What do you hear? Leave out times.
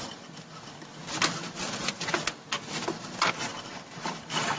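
Sisal rope being pulled and wrapped tightly around a square wooden post: faint rubbing and scraping of the rope against the wood, with a few sharp clicks.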